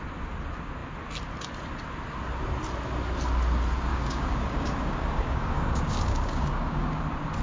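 Street traffic: a car's low engine rumble that swells about halfway through as it comes closer, with scattered light clicks over it.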